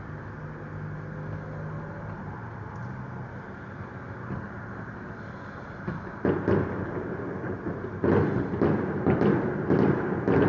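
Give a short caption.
Fireworks display.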